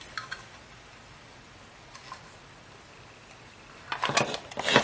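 Small plastic toy armoire being handled: a couple of faint clicks, then a cluster of sharp plastic clicks and knocks near the end as its doors are worked and it is handled against the tabletop. Otherwise quiet room tone.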